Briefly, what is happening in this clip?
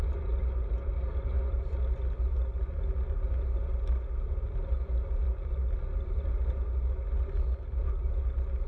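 Wind buffeting a handlebar-mounted GoPro on a moving road bike: a steady, loud low rumble, with tyre noise from the lane and frequent small clicks and rattles from the bike.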